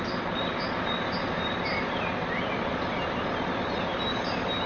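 Full-size diesel cement mixer truck running, a steady, even engine noise.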